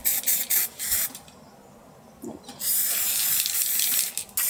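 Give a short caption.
Aerosol spray-paint can spraying the inside of a flowerpot.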